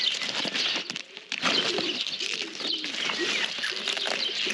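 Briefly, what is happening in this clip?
Kale leaves being snapped off their stalks and handled close up.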